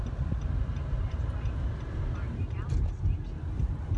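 Car cabin noise while driving: a steady low rumble of engine and tyres on the road, with faint, evenly spaced ticks.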